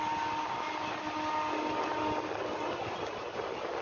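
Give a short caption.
Express passenger train running at speed, heard from an open coach door.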